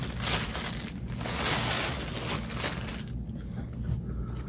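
Crinkling of a clear plastic bag as a cap is pulled out of it, dying away about three seconds in.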